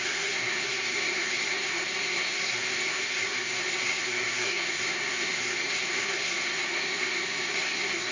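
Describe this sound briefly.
BKM 4 reed profiling machine switching on with its vacuum dust extractor.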